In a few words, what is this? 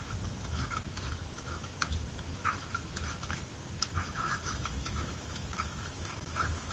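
stylus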